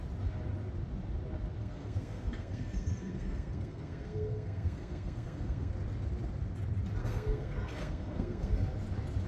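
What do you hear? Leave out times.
Loaded Herzog ballast gondolas of a freight train rolling past, their wheels on the rails making a steady low rumble.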